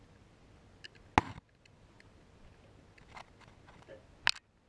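Camera handling noise: a few sharp knocks and clicks, the loudest about one and a half seconds in and another about four and a half seconds in.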